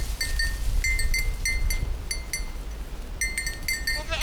south from Machico - goat bells
a few goats grazing and ringing their bells while moving about.